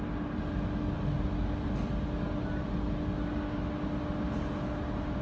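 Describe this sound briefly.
Stationary Trenitalia Jazz electric regional train idling: its onboard equipment gives a steady hum.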